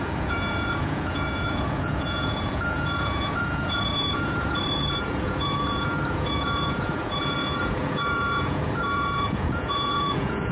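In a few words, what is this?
warning beeper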